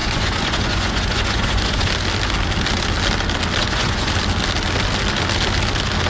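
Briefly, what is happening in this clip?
Rain pelting a moving car's windshield and body, heard from inside the car, over a steady low rumble of the car driving on the wet road.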